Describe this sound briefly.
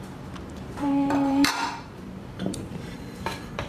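Aluminium pot lid and metal spoon clattering.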